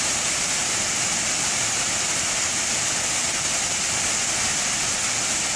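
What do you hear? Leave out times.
Water rushing down rocky stream rapids over and around boulders: a steady, unbroken roar.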